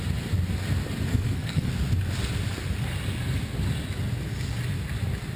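Steady low rumbling noise on the microphone of a goal-mounted camera at an ice hockey game, with faint scrapes and clacks of skates and sticks on the ice.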